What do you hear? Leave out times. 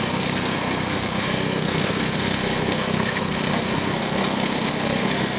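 Small gasoline engine of a Kemp chipper-shredder running steadily while branches are fed into the hopper.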